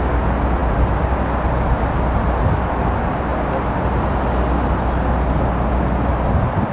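DB Class 67 diesel locomotive approaching with a steady rumble from its EMD 710 two-stroke V12 engine. The deepest part of the rumble falls away shortly before the end.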